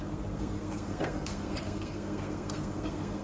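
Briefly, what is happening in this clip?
Metal pizza-cutter wheel rolling through a baked pizza, with faint scraping and scattered light clicks against the crust and pan.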